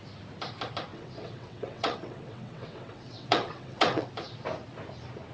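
A cloth wiping a whiteboard: a handful of faint, short swipes and taps against the board, the strongest about two, three and a half and four seconds in.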